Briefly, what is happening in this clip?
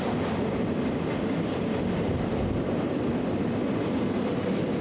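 Empty open-top freight gondolas rolling past on the rails.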